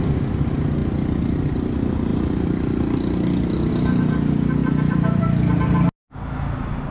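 Steady low engine rumble of a motor vehicle running close by, swelling a little between about three and a half and five and a half seconds in, cut off briefly by a moment of silence.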